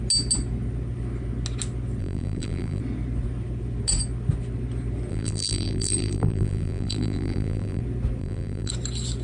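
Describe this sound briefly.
Metal parts clinking and tapping as a helicopter main shaft and swash leveler tool pieces are handled and fitted together.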